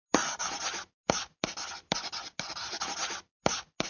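A pen scratching across paper in a series of about six short writing strokes with brief pauses between them, starting about a third of a second in.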